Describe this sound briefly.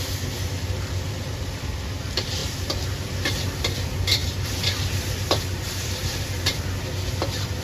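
A metal wok spatula stirring and scraping a curry in a carbon-steel wok.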